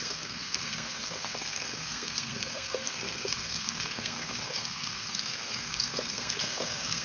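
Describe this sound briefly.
Water running steadily from a bathroom sink faucet into the basin, splashing over a hand held in the stream.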